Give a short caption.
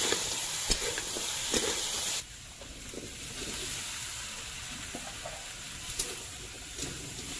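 Goat meat and masala sizzling in hot oil in an iron kadai, with a metal spatula scraping and clicking against the pan as it is stirred.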